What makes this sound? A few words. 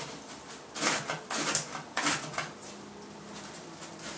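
cat paws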